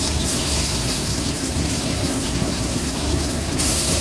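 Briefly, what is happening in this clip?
Paneer cubes sizzling as they fry lightly in hot oil in a kadai, the sizzle flaring up several times as more cubes go into the oil.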